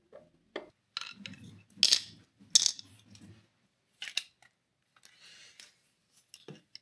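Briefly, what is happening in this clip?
Irregular clicks, taps and small clatters of a screwdriver and mounting hardware as a fishfinder transducer mount is fastened to the underside of a kayak hull.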